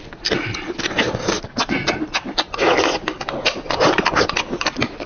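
Close-miked eating sounds from two people eating noodles and spooning a drink: many sharp wet mouth clicks and smacks, with a few short slurps.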